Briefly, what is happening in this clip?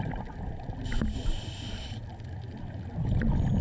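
Scuba diver breathing on a regulator, heard underwater.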